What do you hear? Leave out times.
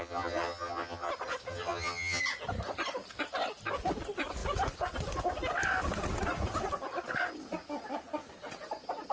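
A flock of free-range chickens clucking over scattered grain, many short overlapping calls.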